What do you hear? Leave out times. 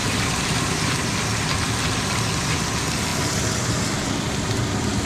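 Plastic food packaging crackling as it is handled.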